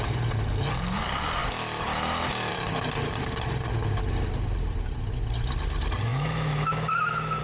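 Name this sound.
car engine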